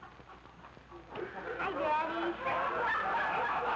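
Several people laughing, starting about one and a half seconds in and building to a loud, sustained burst.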